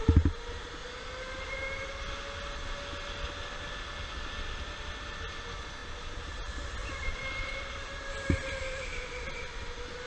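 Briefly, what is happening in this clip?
Electric go-kart motor whining, its pitch rising and falling as the kart speeds up and slows through the corners, over the rumble of the kart on the track.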